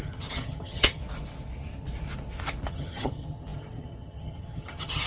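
Paper sticker-book pages being turned and handled: soft rustles and light clicks, with one sharper click about a second in.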